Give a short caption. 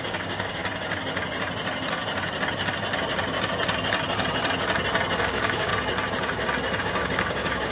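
A 3–4 horsepower steam engine mounted on a vertical fire-tube boiler, running steadily with a rapid, even beat, and steam hissing.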